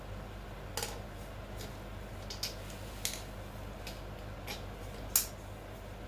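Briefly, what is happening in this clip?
A steel combination wrench clicking and clinking on a nut at the hydraulic pump housing of a barber chair's steel base. The clicks come in scattered, irregular metal ticks.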